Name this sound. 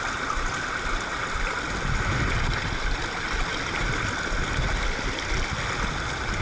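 stream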